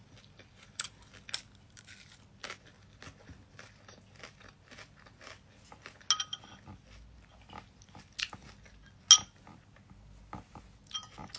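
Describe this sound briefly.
Close chewing and crunching of food, with a metal spoon and fork clicking and clinking against a ceramic bowl at scattered moments.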